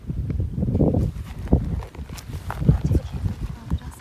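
Footsteps and shuffling on dry dirt ground: irregular low thuds with a few sharp clicks.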